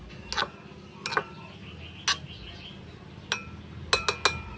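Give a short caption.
Metal spatula clinking against a small metal wok while stir-frying noodles and vegetables, about a dozen sharp separate clinks.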